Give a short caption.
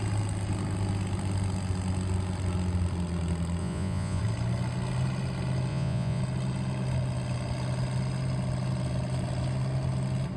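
Farmall 656 tractor engine pulling a weight-transfer sled under load.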